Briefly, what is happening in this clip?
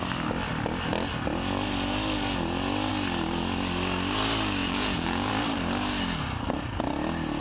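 KTM 450 XC quad's single-cylinder four-stroke engine under race load, revving up and down again and again as it is ridden hard along a wooded trail.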